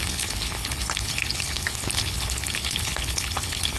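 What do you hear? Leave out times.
Chicken pieces frying in hot oil in a pan.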